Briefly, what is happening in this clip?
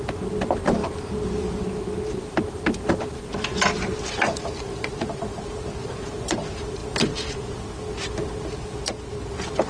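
Irregular small clicks and taps from gloved hands handling a cut battery cable and its stripped insulation, over a faint steady hum.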